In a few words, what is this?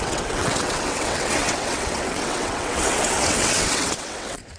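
stream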